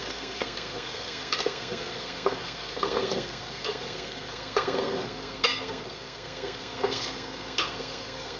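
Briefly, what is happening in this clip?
A metal spoon scraping and knocking against a stainless steel pot as diced pork, potatoes, onion and carrots are stirred while they pan-fry, over a steady sizzle. The clatter comes in irregular bunches.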